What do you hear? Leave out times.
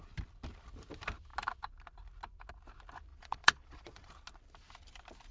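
Plastic clicks, knocks and rattles of a 1998–2002 Honda Accord's climate control unit and dash trim bezel being handled, its wiring plugs pushed back in and the panel pressed into the dash. Scattered irregular clicks.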